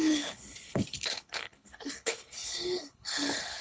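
Breathy, whispery noise with a few short sharp clicks and taps, and brief murmured voice sounds.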